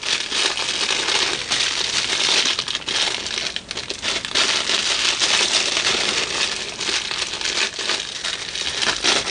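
Clear plastic packaging bag handled and pulled open by hand, crinkling steadily with many small crackles.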